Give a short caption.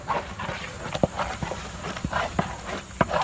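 Spatula scraping and knocking against a large metal kadai as a dry, crumbly mixture is stirred.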